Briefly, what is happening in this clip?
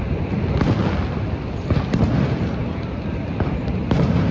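Aerial fireworks display.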